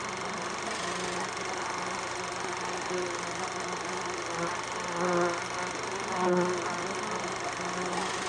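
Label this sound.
aquarium pump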